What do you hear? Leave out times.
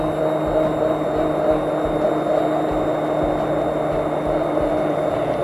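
IMUSA Click & Mix immersion blender running steadily in a plastic beaker of red pepper sauce, with a constant motor hum. Oil is being drizzled in a thin stream as it blends, emulsifying and thickening the sauce.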